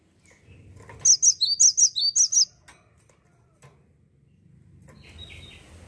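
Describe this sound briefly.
Cinereous tit (gelatik batu) singing.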